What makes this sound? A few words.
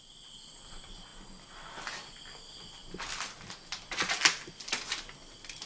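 footsteps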